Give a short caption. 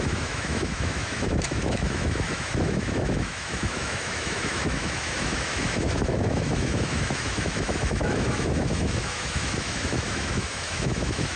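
Heavy rain pouring down over trees and a hillside.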